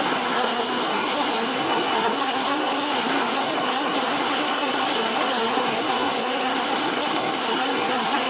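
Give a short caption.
PVC foam board production line running: a steady machine drone with a constant hum and several higher whining tones.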